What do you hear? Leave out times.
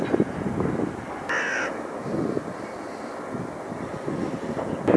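Harsh bird calls, repeated many times, over outdoor background noise.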